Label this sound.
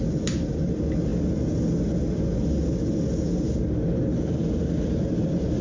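hammer and forge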